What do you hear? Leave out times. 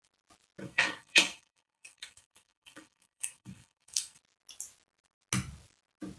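Plastic K'nex rods and connectors clicking and tapping as they are snapped together by hand: an irregular run of short, faint clicks.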